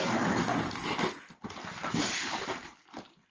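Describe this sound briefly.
A large cardboard shipping box being opened by hand: irregular bursts of cardboard scraping and rustling.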